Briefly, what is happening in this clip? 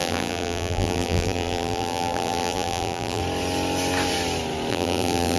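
A small petrol engine running steadily, its pitch dipping and picking up again several times as its speed changes under load.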